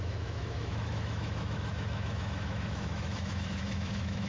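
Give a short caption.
Norfolk Southern eastbound intermodal freight train passing, with a loud, steady low diesel drone throughout.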